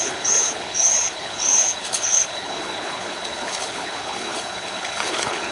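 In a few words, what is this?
animal call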